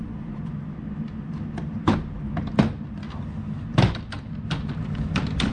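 Plastic clips snapping loose as a Tesla Model Y's frunk trim panel is pulled up by hand: a few separate sharp clicks and knocks, the loudest about two, two and a half and four seconds in, over a steady low hum.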